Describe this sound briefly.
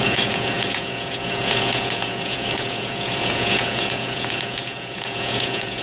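Coffee beans popping in first crack while roasting in a cast iron pan.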